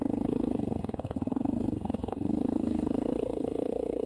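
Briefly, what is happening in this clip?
The air-cooled single-cylinder four-stroke engine of a 2009 Honda CRF230L dual-sport motorcycle running under way, its pitch rising and falling with the throttle. Rattles and knocks come from the bike over rough ground.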